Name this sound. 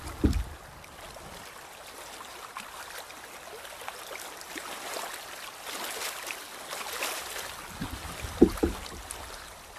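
canoe paddle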